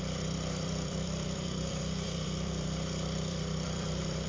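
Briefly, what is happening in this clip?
Gorilla early-entry concrete saw, driven by a Honda GX200 single-cylinder four-stroke engine, running steadily under load as its blade soft-cuts a concrete slab. The engine note holds even throughout the cut.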